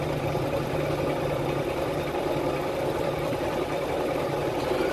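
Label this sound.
sewing machine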